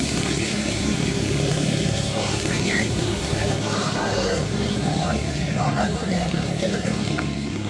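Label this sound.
motorcycle engine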